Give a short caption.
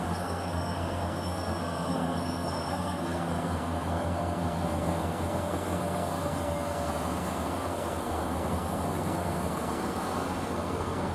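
Diesel multiple-unit trains running in a station. First comes the underfloor diesel engine of a Northern Class 158 as it pulls away.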